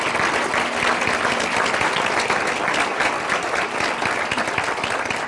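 Audience applauding, many hands clapping steadily and tapering off near the end.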